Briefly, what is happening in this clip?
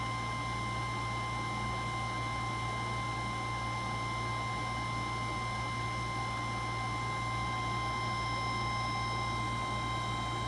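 A steady low electrical or mechanical hum with a few faint, high, steady whining tones over a light hiss, unchanging throughout.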